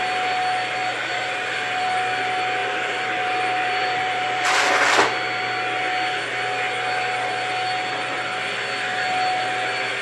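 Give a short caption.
Cordless stick vacuum cleaner running steadily over a rug, a constant motor whine over airflow noise.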